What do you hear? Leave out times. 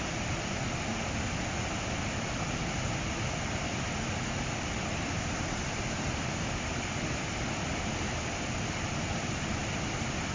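Rushing water of a rocky stream pouring over rapids and a small waterfall: a steady, unbroken rush.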